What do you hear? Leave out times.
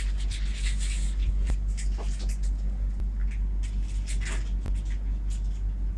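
Scattered brief rustles and scrapes over a steady low hum.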